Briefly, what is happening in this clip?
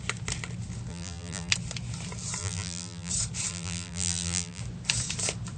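Servo motors of a legged walking robot buzzing in short, rapid rasps as the legs step, with the robot's plastic feet scuffing on carpet, over a steady low hum.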